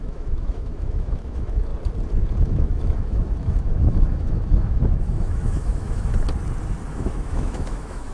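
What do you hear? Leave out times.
Road traffic heard from a moving bicycle, with a steady low wind rumble on the microphone.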